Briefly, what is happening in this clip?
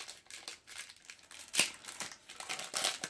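A trading card booster pack wrapper being torn open and crinkled.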